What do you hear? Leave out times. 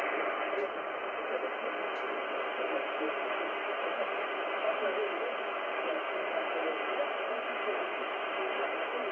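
Weak shortwave broadcast from Rádio Clube do Pará on 4885 kHz, played through an Icom IC-R71E communications receiver in upper sideband: a faint voice under steady hiss and static, with all treble cut off sharply by the receiver's narrow filter.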